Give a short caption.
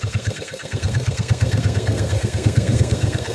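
Small fishing boat's engine running steadily under way, a low drone that rises and dips irregularly.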